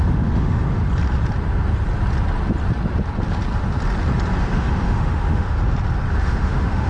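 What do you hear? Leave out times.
Steady wind noise buffeting the microphone, heavy in the low end.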